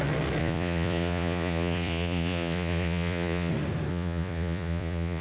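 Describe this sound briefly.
Racing ATV engines running hard around a dirt flattrack, their pitch rising and falling as the quads accelerate out of the turns and pass.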